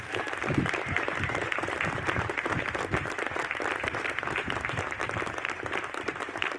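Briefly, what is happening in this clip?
Audience applause, many hands clapping.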